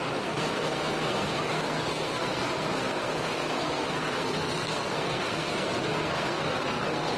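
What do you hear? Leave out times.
Kitchen tap running into a stainless steel sink.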